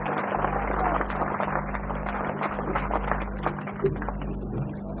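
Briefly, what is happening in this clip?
Crowd applause.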